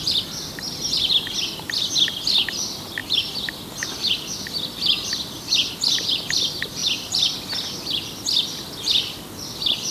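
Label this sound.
bird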